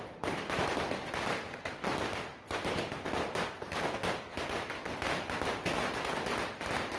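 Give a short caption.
Beehive fireworks tower, a rack of bottle rockets, firing into the crowd.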